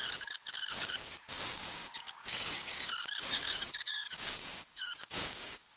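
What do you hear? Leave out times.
Cordless drill driving an M3 tap into a small aluminium part in short stop-start bursts, with high-pitched squeals as the tap cuts the threads.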